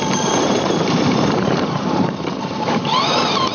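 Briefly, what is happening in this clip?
Radio-controlled truck driving over pavement, heard from a camera mounted on it: a steady rough rumble of tyres and drivetrain, with the motor's whine gliding up and down in pitch as it speeds up and slows.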